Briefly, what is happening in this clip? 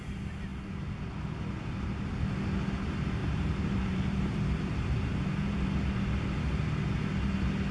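Steady low rumble with a constant hum.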